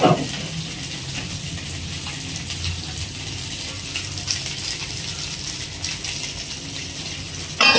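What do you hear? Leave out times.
Marinated black pomfret (halwa) pieces sizzling as they shallow-fry in a non-stick pan.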